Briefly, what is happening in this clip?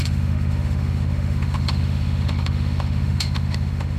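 A steady low mechanical drone of an engine or motor running throughout, with scattered light metallic clicks and clinks as the steel clutch drum and its splined shaft from the backhoe's shuttle transmission are handled.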